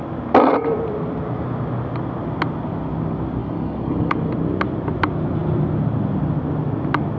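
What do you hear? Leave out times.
Road traffic at an intersection.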